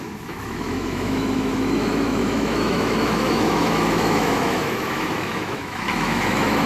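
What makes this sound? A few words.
backhoe loader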